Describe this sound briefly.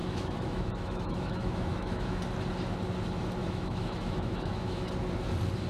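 Chevrolet S10 pickup on the move: its engine running steadily under road and tyre noise, with a constant low hum.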